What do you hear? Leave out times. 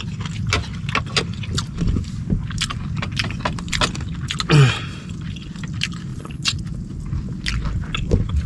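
A person chewing and eating food by hand close to the microphone: irregular wet clicks and lip smacks.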